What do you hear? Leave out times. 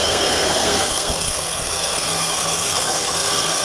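Makita miter saw with an aluminium-cutting blade notching a Xingfa aluminium T-profile. After a low rumble.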